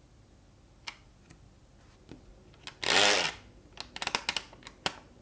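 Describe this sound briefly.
Small magnetic balls clicking and snapping together as strips and grids of them are split apart and set down on a hard table.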